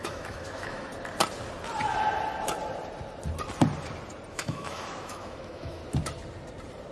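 Badminton play on an indoor court: three sharp smacks a couple of seconds apart, with a few dull low thuds between them.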